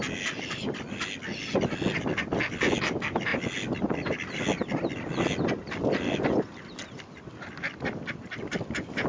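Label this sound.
duck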